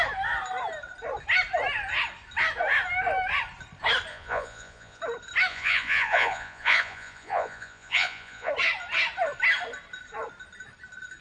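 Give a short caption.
A pack of hunting dogs giving voice together: many overlapping barks and drawn-out, wavering cries following one another with hardly a pause.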